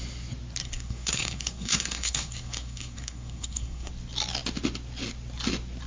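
Biting into a large fried honey soy sauce rice cracker: a few loud crunches a little over half a second in, then quieter crunchy chewing.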